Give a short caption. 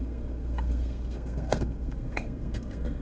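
Trading cards and a clear plastic card case being handled: faint, scattered light clicks and taps.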